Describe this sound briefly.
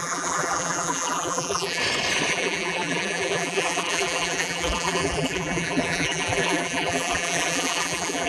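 Gas blowtorch burning with a steady rushing noise as its flame heats aluminium to melting in a steel frying pan.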